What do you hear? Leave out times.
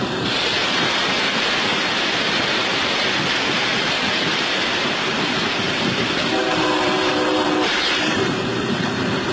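A moving train heard from inside the driver's cab, with a steady rumble and hiss.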